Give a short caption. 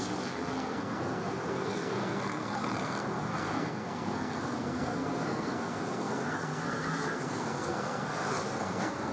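BriSCA F1 stock cars' V8 engines racing, several engines at once in a loud, steady, continuous din.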